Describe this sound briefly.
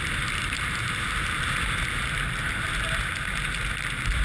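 Snowboard sliding over snow, a steady hiss, with wind buffeting the microphone.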